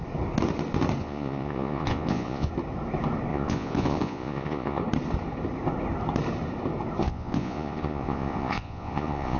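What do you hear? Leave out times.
Fireworks display.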